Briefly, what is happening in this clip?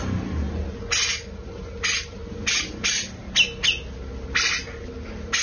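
Caged grey-cheeked bulbul (cucak jenggot) calling in irregular groups of short, loud, harsh notes, with a few brief whistled notes among them.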